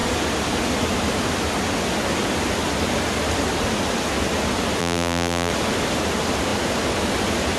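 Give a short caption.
Steady rushing of water cascading down Indian Creek Falls over sloping rock.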